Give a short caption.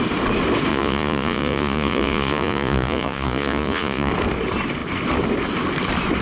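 Steady rush of wind buffeting a rig-mounted camera's microphone, mixed with water hissing past a windsurf board planing at speed.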